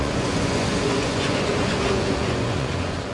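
City street traffic: a steady rumble of vehicle engines and road noise, easing off slightly near the end.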